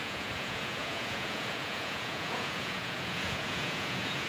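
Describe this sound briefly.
Typhoon wind and heavy rain: a steady, dense rushing hiss that holds level throughout.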